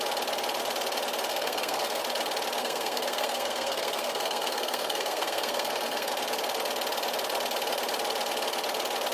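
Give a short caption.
8mm film projector running steadily, an even mechanical whir.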